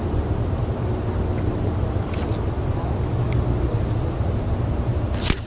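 A light spinning rod swept up sharply to set the hook on a bite, a brief swish and snap about 5.3 seconds in, over a steady low rumble.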